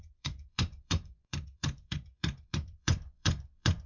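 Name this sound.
hammer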